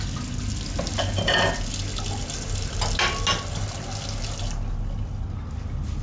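Water running from a kitchen tap into the sink, with a few knocks and clinks, then turned off about four seconds in.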